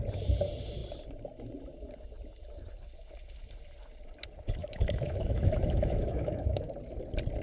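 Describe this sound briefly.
Scuba diver breathing through a regulator underwater.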